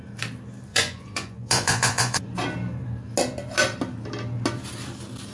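Metal spoon scraping and clicking against a metal pot while mixing raw meat, in irregular strokes with a quick run of about five near the middle.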